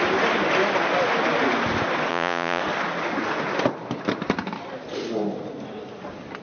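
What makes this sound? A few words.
applause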